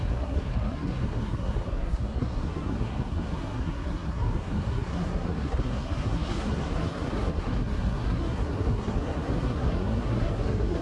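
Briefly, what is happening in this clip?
Steady wind buffeting the microphone of a moving vehicle, with road and engine noise underneath.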